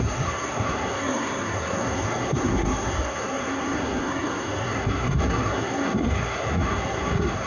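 CNC lathe running its program: a steady mechanical hum and whine as the spindle turns and the tool feeds along the Z axis. A few short low thuds come through at irregular moments in the second half.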